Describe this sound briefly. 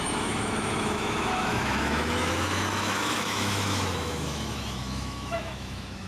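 Heavy fire trucks' diesel engines running as the trucks drive past at close range.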